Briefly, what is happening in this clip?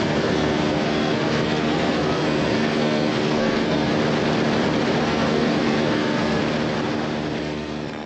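Floatplane's propeller engine running at a steady cruise pitch, heard from inside the cabin.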